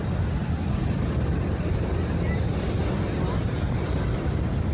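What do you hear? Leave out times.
Wind buffeting the microphone in a steady low rumble, over the indistinct chatter of a large outdoor crowd.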